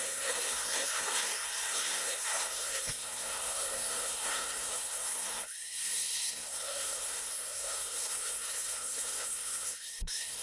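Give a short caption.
Handheld angle grinder with an abrasive cut-off wheel cutting metal plate: a hissing grind over a motor whine whose pitch wavers as the wheel bites. It stops briefly several times, and each time the whine rises back up to speed.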